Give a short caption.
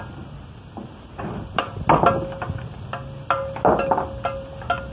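Mason's steel trowel tapping on the bricks and mortar of a brick vault: a run of sharp, ringing taps.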